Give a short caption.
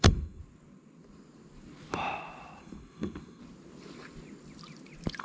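Knocks and thumps on an aluminium boat deck as a landing net is picked up and handled.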